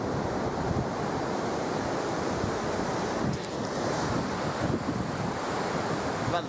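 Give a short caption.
Whitewater rapids of a fast mountain river rushing over rock: a loud, steady rush of water, with some wind buffeting the microphone.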